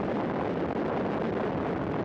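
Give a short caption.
Steady loud rush of wind noise and engine drone from a Cessna 205 single-engine plane in flight, descending on approach to a runway, heard from a camera mounted outside the plane. The engine is the plane's six-cylinder piston engine.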